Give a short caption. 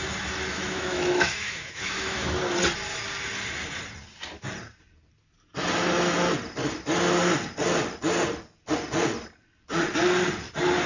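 Hand-held immersion blender with an all-metal shaft puréeing hot vegetable soup in a steel pot: a steady motor hum that stops and starts several times, with short breaks between runs.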